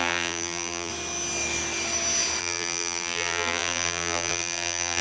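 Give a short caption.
Gaui Hurricane 550 electric RC helicopter in aerobatic flight: a steady high whine from its brushless motor and drivetrain, with the rotor blades' whoosh swelling and fading again and again as it manoeuvres.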